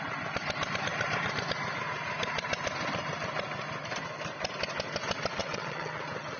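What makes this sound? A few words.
power tiller engine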